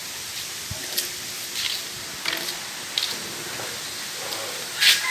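Steady background hiss with a handful of light clicks and taps scattered through, the sharpest one near the end.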